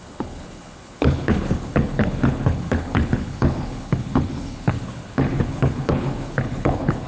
tip tap on the wooden platform
Santa Maria dello Spasimo, former church, 21/03/2009